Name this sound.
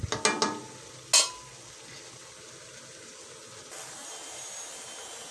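wok stirring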